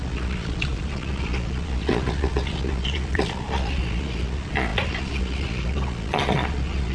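Chewing and mouth sounds of people eating, with scattered soft clicks and one sharper click about six seconds in.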